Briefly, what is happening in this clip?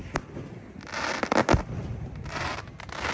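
Aerial fireworks shells bursting overhead: a series of sharp bangs.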